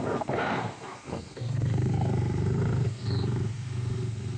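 A cat growling, a low steady growl that starts about one and a half seconds in and holds with a couple of short breaks, after a few knocks and rustles at the start.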